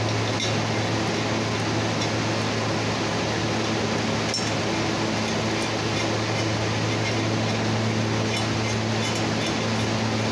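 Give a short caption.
Light metallic clinks of a screwdriver against the metal EGR valve assembly of a Ford Ranger 3.2 L as it is worked on by hand. There are a few separate clinks.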